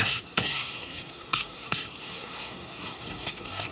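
Metal spatula scraping and tapping against a large steel wok as fried rice with egg is stir-fried, over light sizzling. A few sharp scrapes and taps come in the first two seconds, fainter strokes after.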